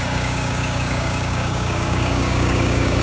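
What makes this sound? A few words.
generator engine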